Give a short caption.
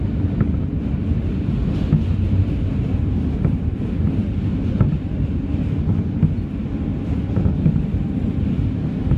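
New York City subway Q train running across the Manhattan Bridge, heard from inside the car: a steady low rumble with scattered sharp clacks of the wheels over the rails.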